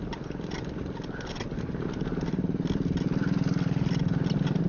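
Bicycle rolling over a rough macadam stone road, with the tyres crunching on loose stones and the bike rattling. A low steady hum grows louder from about two seconds in.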